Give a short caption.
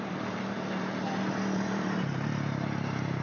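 Articulated trolleybus passing by.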